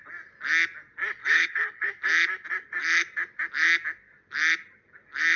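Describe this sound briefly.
Duck quacking.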